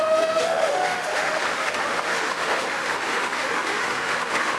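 Audience applauding steadily in a large hall, with a held whoop from the crowd over the first second.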